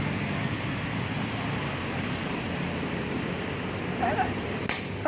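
Steady hiss of wind on the microphone outdoors, then near the end a single sharp pop followed by a brief loud shout.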